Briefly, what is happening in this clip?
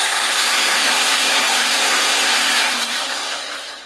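Electric drive and all-metal gear drivetrain of a 1/10-scale Capo CD15821 8x8 RC truck running its wheels in the air in high gear with the diffs locked.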